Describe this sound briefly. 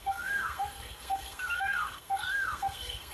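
Birds singing and chirping.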